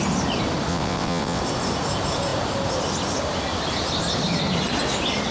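Nestling birds squeaking inside a wooden nest box: a run of faint, high, thin chirps over steady outdoor background.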